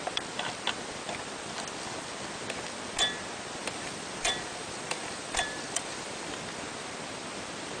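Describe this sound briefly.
Small metal clicks from a Kiev-6C camera's mirror-box mechanism being worked with a small tool: a scatter of light ticks.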